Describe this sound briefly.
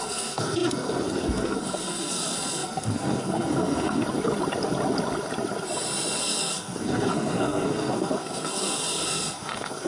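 Scuba diver breathing through a regulator underwater: a short hiss on each inhale.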